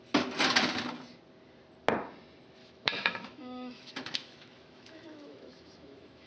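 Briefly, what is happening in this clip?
Irregular knocks and rattling impacts on a CRT monitor's cabinet, about a dozen strikes, several coming in quick clusters.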